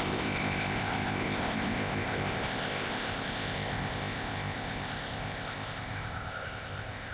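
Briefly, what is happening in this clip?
Single-car Class 153 diesel multiple unit's underfloor Cummins diesel engine running as the train approaches and passes with its wheels running on the rails.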